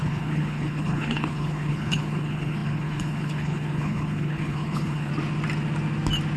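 Steady low machine hum, like a motor running, with a few faint light clicks scattered through it.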